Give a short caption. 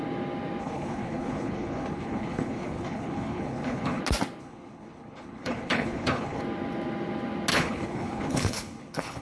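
Stick-welding arc from a 4 mm LB-52U electrode on an IGBT inverter welder at about 150 A. A steady hum and a few sharp clicks and taps come first as the electrode is struck against the work.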